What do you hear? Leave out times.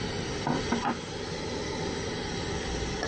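Scattered metal clanks and knocks, some in quick pairs, from an aluminium pot and kitchen utensils against a clay cooking pot, over a steady hiss of palm nut soup simmering.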